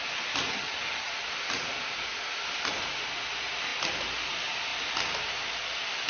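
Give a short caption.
Child-resistant cap assembly and lining machine running.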